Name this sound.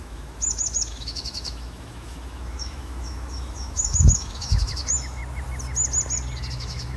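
bird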